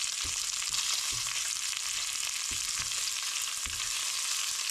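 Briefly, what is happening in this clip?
Oil sizzling hard in a pan as food is stir-fried, a steady hiss.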